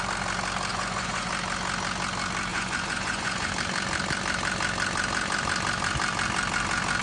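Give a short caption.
Ford 6.0 L Powerstroke turbo diesel V8 idling steadily with a regular diesel clatter.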